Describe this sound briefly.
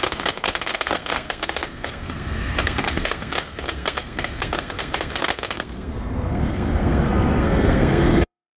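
Firework fountain (Top Gun "Flush It!") burning with dense, rapid crackling and popping.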